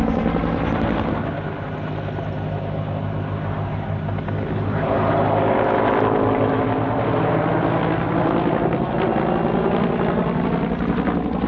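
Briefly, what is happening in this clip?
Bell TAH-1F Cobra helicopter flying a display, its two-bladed main rotor beating steadily. The sound swells and fades and its pitch sweeps up and down as the helicopter passes and turns.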